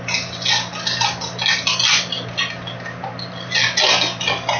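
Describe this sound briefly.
Foil wrapper of a 2006 Panini World Cup trading-card pack crinkling and tearing as it is pulled open by hand, in two spells of crackling.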